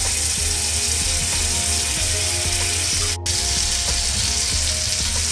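Butter melting and sizzling in a hot frying pan: a steady hiss with frequent small crackling pops. It cuts out for a moment a little before three and a half seconds in.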